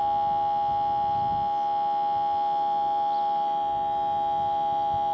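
Small smoke leak detector running, its pump giving a steady, unchanging whine as it pushes smoke out through its hose.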